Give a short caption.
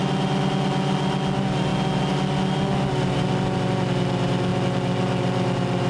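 Multirotor drone's motors and propellers whirring steadily, heard through the onboard camera's microphone, the pitch shifting slightly a few times as the drone adjusts.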